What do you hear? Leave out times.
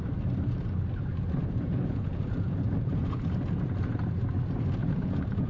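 Car driving on an unpaved gravel road, heard from inside the cabin: a steady low rumble of tyres on loose gravel and the engine, with a light crackle of stones under the wheels.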